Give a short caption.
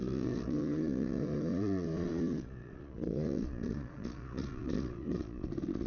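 Yamaha YZ250 two-stroke single-cylinder dirt bike engine, freshly rebuilt, revving up and down over and over as it is ridden along a trail.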